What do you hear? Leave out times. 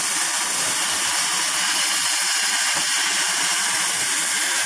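Hypertherm Powermax45 plasma torch on a CNC table cutting 5/16-inch steel plate: a steady, loud hissing roar of the plasma arc and compressed air.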